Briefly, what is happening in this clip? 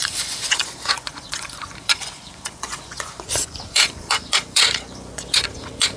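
Eating at a table: a run of about a dozen sharp clicks and taps from a metal spoon against dishes.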